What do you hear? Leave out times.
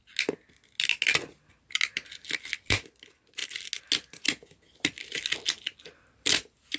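Plastic wrapper of an L.O.L. Surprise ball being peeled and torn off by hand: irregular tearing and crinkling with scattered sharp clicks.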